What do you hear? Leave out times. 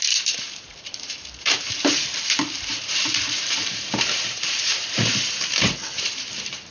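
Bubble wrap and plastic packaging crinkling and rustling as parts are handled in a cardboard box, with irregular crackles and a few louder ones.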